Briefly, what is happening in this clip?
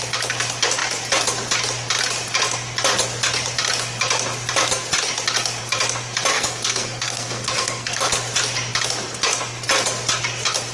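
Automated packet-making machine line running: rapid, dense mechanical clicking and rattling over a steady low hum.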